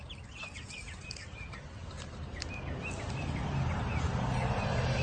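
Outdoor background noise: a low rumble that grows louder over the last few seconds, under a run of short, high chirps.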